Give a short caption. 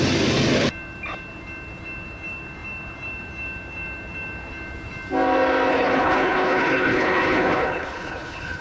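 BNSF freight locomotive's air horn sounding the long, long, short, long grade-crossing signal as the train approaches, each blast a chord of several notes.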